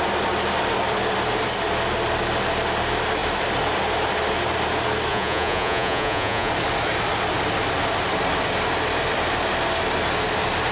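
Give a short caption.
Class 142 Pacer diesel multiple unit's underfloor diesel engine running steadily as the unit creeps up to couple to another train: a constant low drone under an even hiss, with no coupling clash yet.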